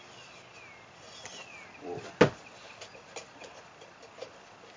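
Hands working the top of a metal-and-glass porch lantern: one sharp click about halfway through, followed by a few lighter taps. Two short falling whistles sound in the first two seconds.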